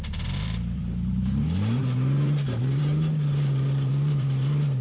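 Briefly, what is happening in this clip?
Rock crawler's engine running at low, steady revs.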